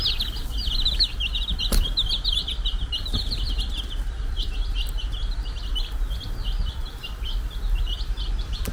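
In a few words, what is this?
chick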